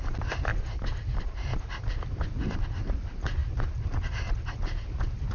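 A runner's footsteps on a trail in an even patter of about three a second, with dogs panting alongside, over a steady low rumble.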